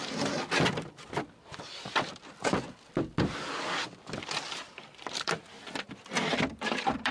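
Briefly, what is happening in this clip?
Thin wooden slices being picked up and handled: irregular knocks and clacks of wood against wood, with bursts of rustling.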